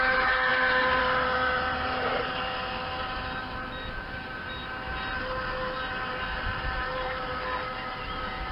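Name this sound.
model boat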